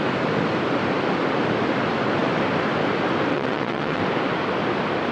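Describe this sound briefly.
Surf of small sea waves breaking onto a sandy beach: a steady, continuous rush of water.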